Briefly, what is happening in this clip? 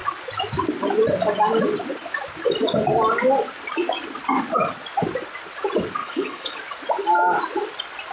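Water sloshing and gurgling in a wooden gold pan as it is swirled and dipped in a shallow river, washing off the gravel down to the black sand.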